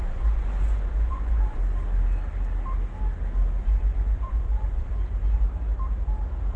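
Wind buffeting the microphone, a steady low rumble. Over it, a faint two-note beep, one note then a slightly lower one, repeats about every second and a half.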